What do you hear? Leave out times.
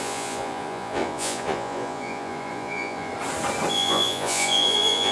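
Toyohashi Railway 1800 series electric train pulling away.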